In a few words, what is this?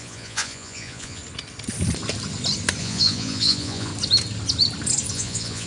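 bellows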